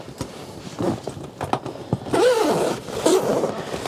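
A large #10 YKK zipper on a backpack's clamshell back panel being pulled open in one long run, starting a little over halfway through. Before it come a few light knocks and rustles of the nylon pack and its straps being handled.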